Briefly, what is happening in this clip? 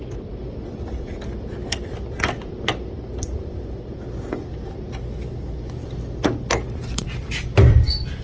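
Scattered light clicks and knocks of a bedroom door being handled and opened.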